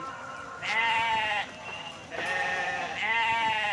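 Sheep bleating: three bleats of under a second each, the first about a second in and the last two nearly back to back near the end.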